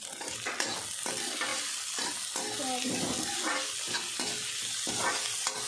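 Peas, carrot and onion sizzling in oil in a metal kadhai while a perforated steel skimmer stirs them, scraping and clinking against the pan again and again.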